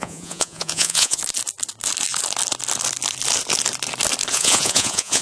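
A trading card pack's wrapper being torn open and crinkled by hand: a dense crackling from about half a second in, loudest through the middle and dying away near the end.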